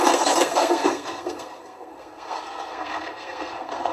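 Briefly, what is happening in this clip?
Ski edges scraping and hissing on hard, icy snow as a downhill racer carves through turns at speed, heard from a TV broadcast through the television's speaker.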